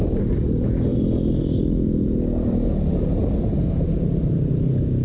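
KTM Duke 250's single-cylinder engine running while the bike is ridden, its pitch drifting up and down slightly with the throttle, over a low rumble.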